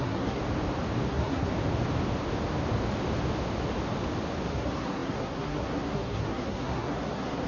Taken in front of the church on Ilovik, a small Croatian island. It was a windy night, so you can hear wind noise, despite a dead cat.